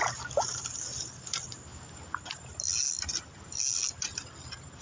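Small spinning reel (Fugu Eiji 1000) cranked in two short bursts about a second apart, reeling in a hooked snakehead. A steady high-pitched insect drone runs underneath.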